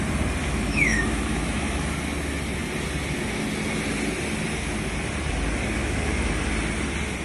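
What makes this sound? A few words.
traffic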